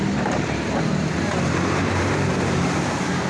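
A few light clicks and knocks of the scooter's plastic storage box and body panels being handled, over a steady low hum.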